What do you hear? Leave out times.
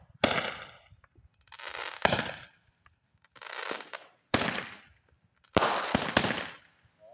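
Fireworks going off.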